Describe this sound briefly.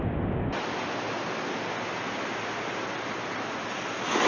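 Ocean surf breaking and washing over the rocks of a jetty, a continuous rush of water.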